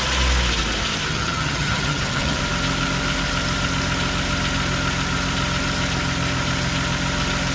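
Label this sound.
car engine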